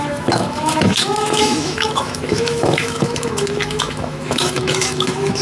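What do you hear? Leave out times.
Close-up eating sounds of two people eating rice by hand from steel plates: chewing and mouth sounds, with fingers working the food against the plates. Many irregular small clicks run through it.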